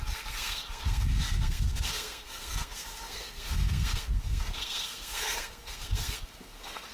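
Paper towel rubbing olive oil around the inside of a hot cast-iron camp oven on a wood stove: a series of irregular scrubbing strokes with dull low bumps as the pot is worked, and a sharp click near the end.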